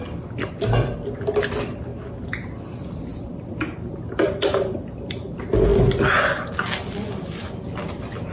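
Eating and drinking sounds with knocks from a large plastic water jug being picked up and set back on the table; the loudest is a deep thump about five and a half seconds in, followed by about a second of softer noise.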